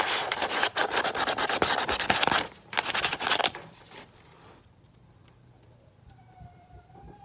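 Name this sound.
hand sanding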